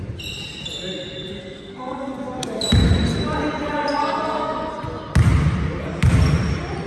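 A basketball bounced three times on a sports hall floor, the first bounce about three seconds in, the next two close together near the end, with short high shoe squeaks on the court earlier and the hall ringing after each bounce.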